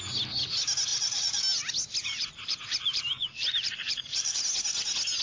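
Several small songbirds chirping and trilling rapidly, high-pitched calls overlapping densely with quick up-and-down sweeps. A single sharp click sounds just before the end.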